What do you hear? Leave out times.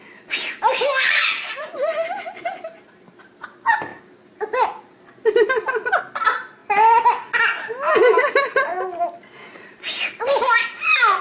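Young baby laughing again and again in short, high-pitched bursts of giggles and belly laughs. Between them come brief hissing "swish swish" sounds from an adult, made to set her off.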